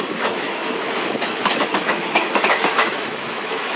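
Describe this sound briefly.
Passenger coaches of a train rolling past, their wheels clicking and knocking over the rail joints in an irregular clickety-clack over a steady rumble.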